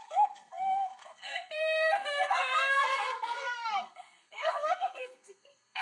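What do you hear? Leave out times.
Two young women giggling and squealing with high-pitched laughter in bursts and short breathy laughs.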